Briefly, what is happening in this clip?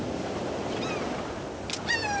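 Sea surf breaking on rocks.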